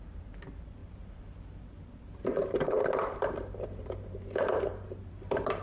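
Mango chunks dropped by hand into the plastic jar of a NutriBullet blender, knocking and clattering against the jar and the fruit already in it: a cluster of knocks about two and a half seconds in, then two more single knocks about a second apart.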